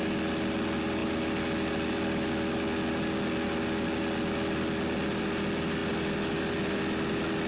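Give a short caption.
Cabin drone of a 1946 Stinson 108 in flight: its Franklin flat-six engine and propeller running steadily, with a faint high whine over the hum.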